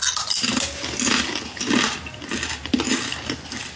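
People biting into and chewing crunchy corn tortilla chips: a run of short, irregular crunches.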